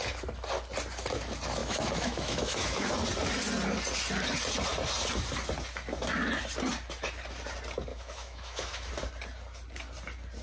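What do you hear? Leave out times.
Miniature schnauzer puppies play-growling and yipping as they wrestle, with scattered small clicks and scuffles.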